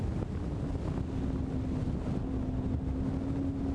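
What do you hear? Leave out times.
Loud wind rushing over an externally mounted camera's microphone as a McLaren 12C drives at track speed. Under the wind, the car's twin-turbo V8 can be heard: its pitch dips.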